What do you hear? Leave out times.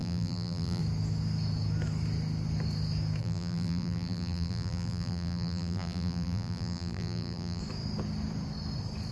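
Insects chirring in a steady, pulsing high chorus over a steady low hum, with a few faint clicks.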